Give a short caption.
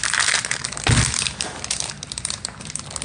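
Wrapper of a Disney Infinity Power Disc blind pack crinkling and crackling as it is torn open by hand.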